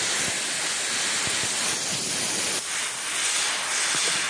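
Airbrush spraying paint with a steady hiss that dips about three seconds in and then wavers.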